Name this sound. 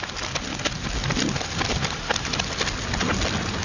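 crackle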